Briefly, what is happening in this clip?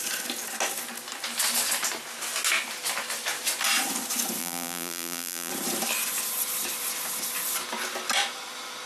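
A cotton pad rubbed back and forth along a steel machete blade, polishing it by hand: a soft rubbing hiss with scattered sharp clicks and taps.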